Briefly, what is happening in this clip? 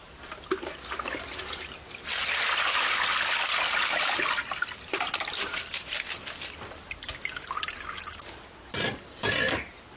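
Hands scrubbing small soldier fish with salt in water in a metal bowl: scattered splashes and sloshing.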